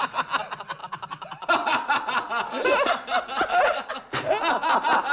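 Men laughing loudly and hard, a fast run of ha-ha-ha pulses with one voice overlapping another.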